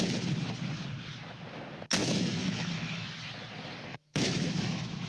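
Three heavy blasts about two seconds apart, each followed by a long rumbling decay: shoulder-fired rocket launchers being fired in turn and their rounds exploding on the target.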